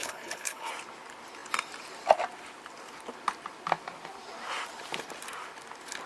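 A cat crunching dry kibble from a stainless steel bowl: irregular crisp crunches and clicks, the sharpest about two seconds in.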